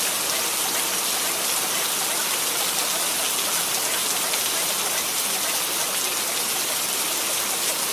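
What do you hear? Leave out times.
Steady rain sound, an even unbroken hiss with no distinct drops or pauses, serving as the masking track of a subliminal recording.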